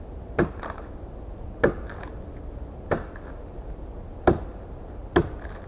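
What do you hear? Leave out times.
Small axe chopping wood.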